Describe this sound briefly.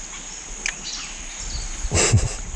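Outdoor ambience of insects chirring steadily at a high pitch, with a few faint bird chirps.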